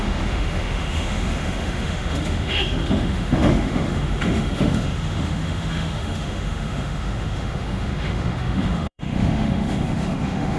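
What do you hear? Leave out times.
Slow heavy highway traffic: trucks and cars rolling past.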